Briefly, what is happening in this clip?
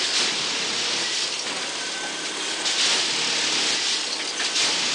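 Track tamping and lining machine at work on the ballast.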